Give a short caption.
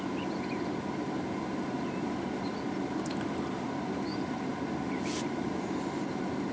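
A vehicle engine idling steadily, a continuous hum with held tones.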